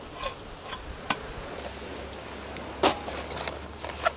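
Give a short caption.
Stainless steel camp cookware handled on a metal camp table: a run of light metallic clinks and knocks, scattered and irregular, as a steel pot is set on a stainless folding firebox and a hand coffee grinder is put down.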